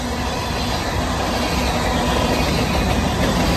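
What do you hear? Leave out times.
Covered hopper cars of a freight grain train rolling past at track level: a steady rumble of wheels on rail.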